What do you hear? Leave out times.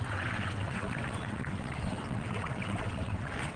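Wind buffeting the microphone in open country, a low steady rumble, with a faint high-pitched pulsing tone above it.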